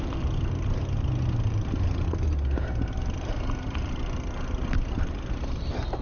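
Mountain bike rolling along a dirt singletrack: tyre and bike noise with scattered short clicks and rattles over a steady low rumble.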